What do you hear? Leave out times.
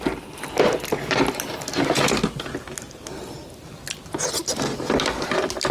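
Cooked lobster shell being pulled apart and picked by hand.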